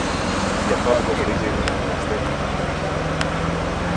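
BMW M5 E60's V10 engine running steadily as the car drives down the track at a distance, mixed with indistinct voices near the microphone.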